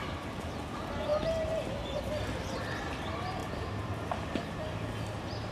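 Park crowd ambience: people talking at a distance over a steady background hum, with hard footsteps on the path and a couple of sharp clicks about four seconds in.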